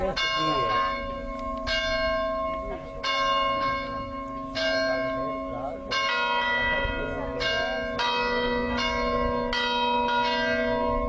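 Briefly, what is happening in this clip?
Hand-rung peal of five church bells, the tenor in B, striking one after another with overlapping, long-ringing tones over a steady hum.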